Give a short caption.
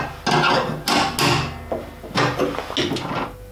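Combination wrench clinking and scraping against the steel cabinet of a jointer-planer as it is worked and lifted off a chain-tensioner nut.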